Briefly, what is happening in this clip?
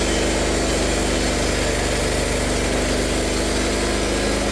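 Portable band sawmill with its gas engine running steadily as the band blade cuts lengthwise through a tulip poplar log.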